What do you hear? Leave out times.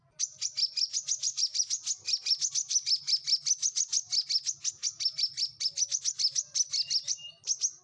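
Brown-throated sunbird (kolibri kelapa) singing.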